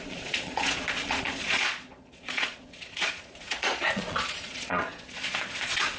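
Plastic bubble wrap crinkling and rustling as it is worked loose from a glass candle jar by hand, with many short irregular crackles and small clicks.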